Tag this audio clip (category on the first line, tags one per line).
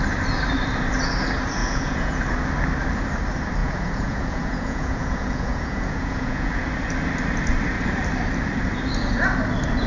Soundscapes > Nature
weather-data
phenological-recording
nature
field-recording
data-to-sound
alice-holt-forest
sound-installation
modified-soundscape
Dendrophone